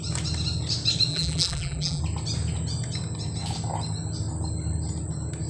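Small birds chirping, many short quick chirps that are thickest in the first few seconds, over a steady low hum and a thin, steady high-pitched tone.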